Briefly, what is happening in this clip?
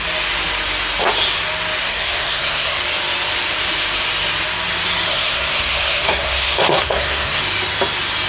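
Steady hiss under the soft rubbing and a few light knocks of hand-stitching a leather scabbard with needle and thread on a wooden bench.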